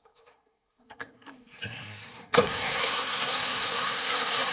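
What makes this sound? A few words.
truck engine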